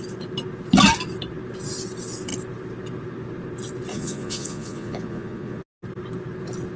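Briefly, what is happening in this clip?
Rustling and handling noise with about five sharp taps or knocks spaced through, over a steady low hum, as picked up by a home security camera's microphone while a hand strokes a cat on bedding.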